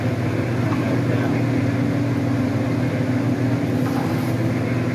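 Steady low machine hum of a running appliance or fan, a low drone with a second, higher tone above it. Faint rustling of cable handling comes in about four seconds in.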